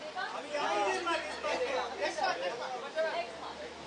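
Chatter: several voices talking and calling out over one another, with no one voice clear.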